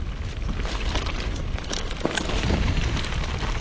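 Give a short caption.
Mountain bike riding rocky singletrack, with wind rumbling on the microphone and the bike and tyres rattling and knocking over stones.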